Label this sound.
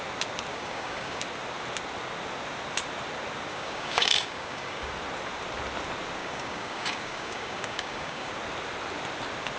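ambient noise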